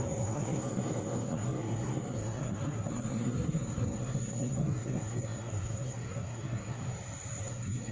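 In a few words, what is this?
helicopter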